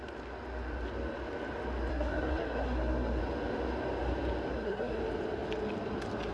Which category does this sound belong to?
Soundscapes > Urban